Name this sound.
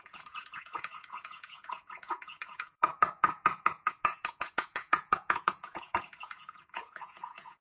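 spoon stirring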